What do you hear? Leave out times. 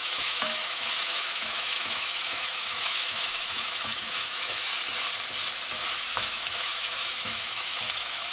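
Chopped soup vegetables, onion, garlic and tomato paste sizzling steadily in hot clarified butter in a cocotte, being roasted, while a wooden spatula stirs them with small scraping clicks against the pot.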